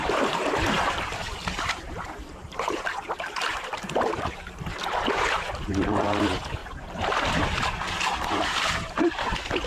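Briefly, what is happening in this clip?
Shallow muddy water splashing and sloshing irregularly around a person wading and moving in a tidal channel.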